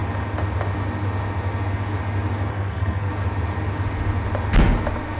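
Steady drone of a commercial kitchen's ventilation fan with a low hum, and one sharp clank about four and a half seconds in.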